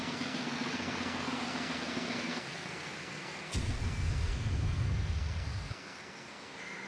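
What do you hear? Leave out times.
Street traffic: cars and motorcycles passing.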